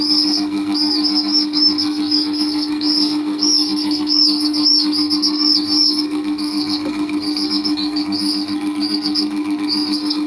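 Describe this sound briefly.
Baby chicks peeping continuously, a rapid string of short, high chirps, over a steady low mechanical hum.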